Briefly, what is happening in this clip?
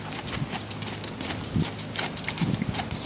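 Hoofbeats of a horse moving on a sand arena: irregular, soft thuds and clicks as the hooves strike and kick through the sand.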